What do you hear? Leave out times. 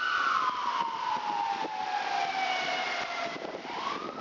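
Siren wailing: each cycle climbs quickly, holds briefly.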